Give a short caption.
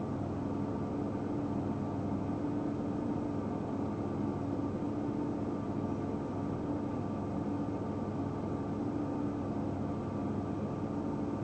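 Steady mechanical hum with several held tones under an even hiss, unchanging in level throughout.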